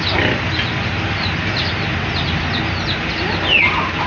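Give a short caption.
Birds chirping.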